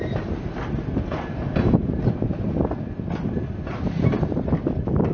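3 ft narrow-gauge passenger coaches rolling past close by: a steady low rumble of steel wheels on the rails, broken by irregular clicks and clunks.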